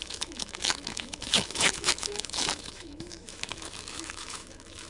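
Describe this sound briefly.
Football trading-card pack wrappers crinkling and being torn open, with cards shuffled and flicked through by hand. The rustling and crackling is irregular, with several louder bursts.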